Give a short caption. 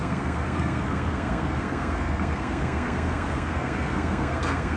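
Steady rush of water spray and machinery from a Sonny's conveyor car wash tunnel in operation, with a low hum underneath and a couple of faint clicks.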